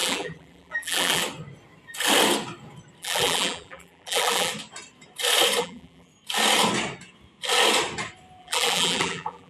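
Repeated rasping, scraping strokes about once a second, each lasting about half a second, as a large trembesi log is levered and worked into place on a sawmill carriage with long steel bars.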